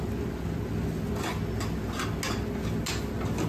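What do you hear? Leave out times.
A steel spoon clinking and scraping against a steel kadhai as a masala is stirred.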